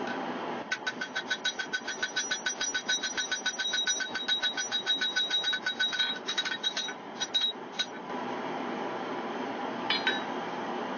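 Hand hammer striking a hot katana blade on a steel anvil in a quick, even run of blows for about five seconds, the anvil ringing with each one, then a few scattered blows before it stops. This is the beveling stage of forging the blade. A steady roar of shop machinery runs underneath.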